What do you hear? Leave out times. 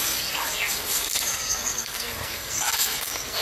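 Small river fish being scaled and cleaned against an upright bonti blade: short, sharp scraping strokes at irregular intervals, with faint chirps in between.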